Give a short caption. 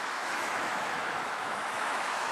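Steady hiss of distant road traffic, an even wash of tyre noise with no distinct vehicle or event standing out.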